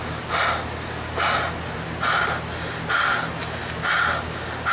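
A person breathing hard in short, sharp gasps, about one a second, six in all.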